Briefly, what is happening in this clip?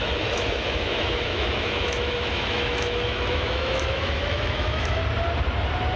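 Boeing 777-300ER's twin GE90 turbofans at high thrust on its takeoff roll: a heavy low rumble.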